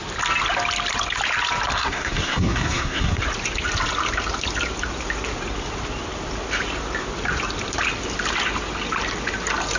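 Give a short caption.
Water sloshing, splashing and dripping in a metal wok as hands wash raw meat pieces in it.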